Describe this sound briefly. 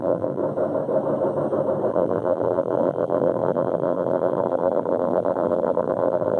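Beko front-loading washing machine running in test mode: a steady, loud rushing hum that goes on without a break.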